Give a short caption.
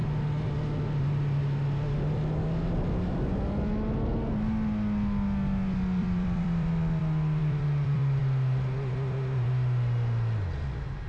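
Motorcycle engine running under the rider.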